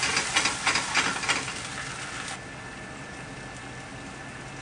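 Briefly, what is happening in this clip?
Snap peas frying in olive oil in a steel pan.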